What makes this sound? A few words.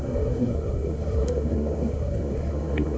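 boat engine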